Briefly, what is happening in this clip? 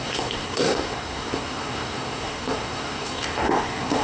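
Scattered clicks and taps of toddlers eating at plastic high-chair trays.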